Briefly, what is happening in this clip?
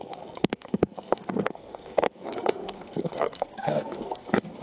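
Water splashing against the camera at the surface.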